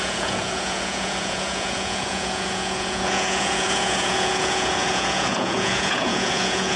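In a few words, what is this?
skid steer loader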